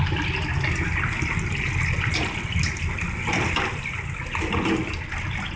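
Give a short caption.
Oil in a commercial deep fryer bubbling and crackling steadily around a whole Cornish game hen: a dense, even sizzle with many small pops. The hen is already cooked and is being fried only to brown and crisp the skin.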